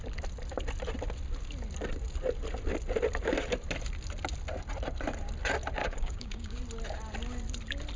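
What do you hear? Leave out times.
Scissors snipping through the side of a plastic gallon jug packed with wet newspaper, a series of irregular sharp cuts, with some water running out of the opened jug.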